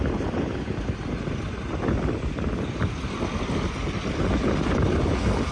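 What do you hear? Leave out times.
Heavy diesel truck running and reversing.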